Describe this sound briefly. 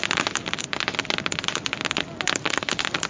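Wood campfire crackling.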